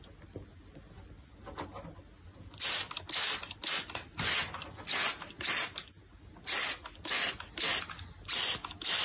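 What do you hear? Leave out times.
Hand trigger spray bottle squirted again and again at bathing cockatiels.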